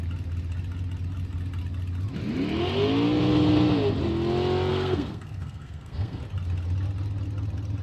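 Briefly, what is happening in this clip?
Drag racing car's big Chevrolet V8 rumbling at a lumpy idle.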